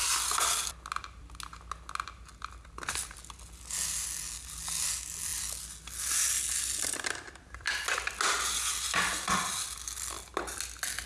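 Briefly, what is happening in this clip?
Hard plastic toys and cases being handled.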